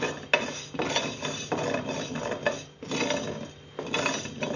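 Mustard seeds dry-roasting in a hot pan, stirred with a spoon: irregular scraping and clinking of the spoon against the pan, with scattered sharp clicks as the seeds begin to pop.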